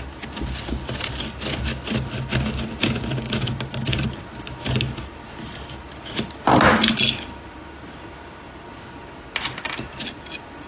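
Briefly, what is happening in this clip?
Screwdriver working the small screws out of a Mercedes W124 rear window regulator motor's gearbox housing: faint clicks and scrapes of metal on metal.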